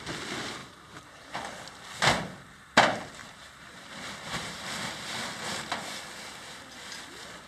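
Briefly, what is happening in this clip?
Large plastic bag full of shredded styrofoam crinkling and rustling as it is handled and shaken, with many irregular sharp crackles.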